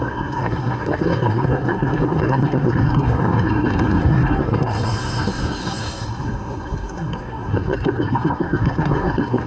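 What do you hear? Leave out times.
Underwater scuba sound through a camera housing: bubbling and gurgling from a diver's regulator.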